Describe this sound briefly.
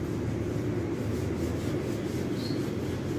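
A whiteboard duster rubbing back and forth across a whiteboard, wiping off marker writing in a continuous scrubbing sound.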